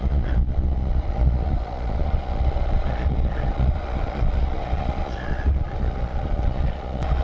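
Bajaj Avenger 220 motorcycle cruising at steady speed: its single-cylinder engine runs with a steady hum under heavy wind rumble on the microphone.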